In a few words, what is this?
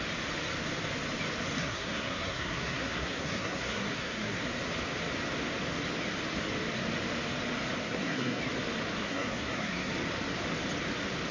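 bus engine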